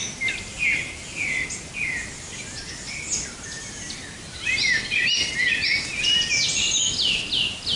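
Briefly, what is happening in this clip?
Several woodland songbirds singing at once, overlapping phrases of quick high chirps and trills in clusters with short lulls between them, over a faint steady hiss.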